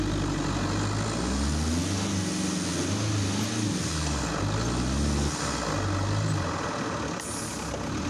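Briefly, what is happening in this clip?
Off-road vehicle's engine running steadily at low revs.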